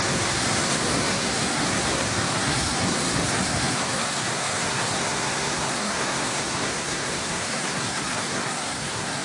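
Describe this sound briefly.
Steady rush of falling water from a waterfall.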